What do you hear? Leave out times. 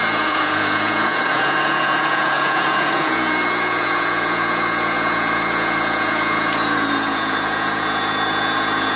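1978 Hoover Concept One upright vacuum cleaner running as it is pushed back and forth over carpet, its motor tone wavering with each stroke.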